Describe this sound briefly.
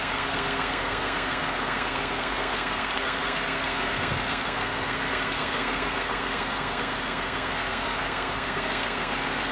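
Mobile crane's diesel engine running steadily at an even speed, with a steady low hum.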